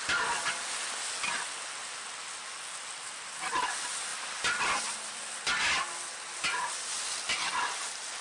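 Leafy greens sizzling as they are stir-fried in a large steel wok, with a metal spatula scraping and clanking against the pan several times.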